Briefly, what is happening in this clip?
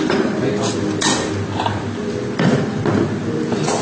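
Restaurant background chatter with a few sharp clinks and knocks of glassware and tableware, four or five in all.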